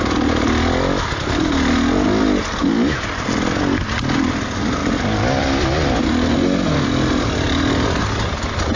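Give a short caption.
Two-stroke enduro dirt bike engine revving up and down over and over as it is ridden off-road.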